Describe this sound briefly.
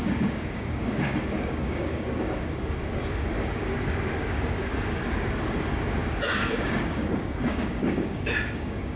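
Electric suburban train running on the line, heard from inside the carriage: a steady rumble of wheels on track.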